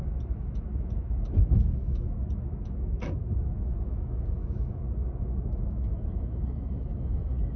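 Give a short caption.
Car cabin noise while driving: a steady low rumble of engine and road.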